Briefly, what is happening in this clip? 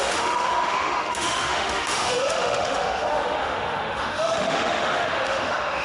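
Badminton rally: rackets striking the shuttlecock in a string of sharp hits, echoing in a large hall, with players' voices in between.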